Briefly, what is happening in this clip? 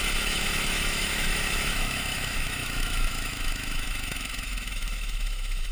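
Minibike engine running while the bike is ridden, with a steady low rumble.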